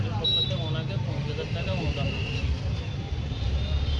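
A man talking over the steady low rumble of road traffic, with a short loud clatter about half a second in.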